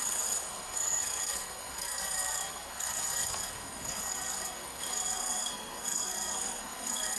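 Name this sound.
bell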